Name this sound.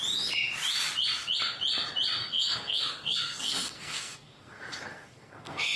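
bird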